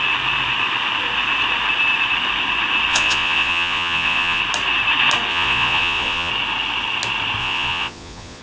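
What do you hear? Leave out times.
Audio of a homebrew DDS-controlled 40 m SSB receiver tuned in LSB near the Morse (CW) end of the band.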